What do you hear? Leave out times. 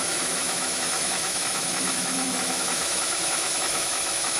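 Chinese mini lathe, driven by a three-phase motor on a VFD, running steadily with a high-pitched whine while a turning tool finish-cuts a metal mandrel.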